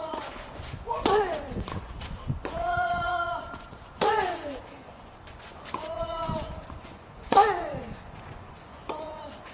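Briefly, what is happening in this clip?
Tennis rally on a clay court: sharp pops of the ball struck by rackets, with voices calling out again and again.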